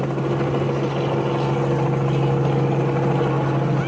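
Light helicopter flying low overhead: a steady drone of its engine and rotor. A high, steady whistle-like tone starts right at the end.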